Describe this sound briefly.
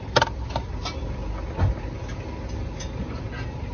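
Scattered sharp clicks and knocks as a new air-conditioning hose with metal fittings is handled and fed into the van's engine bay.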